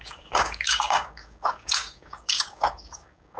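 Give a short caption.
A person chewing and crunching mouthfuls of turmeric rice and fried eggplant eaten by hand, with sharp wet mouth clicks, close to the microphone.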